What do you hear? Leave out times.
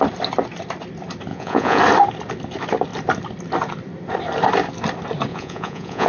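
A dog eating chicken, green beans and rice from a bowl: a fast, irregular run of chewing, smacking and lapping sounds.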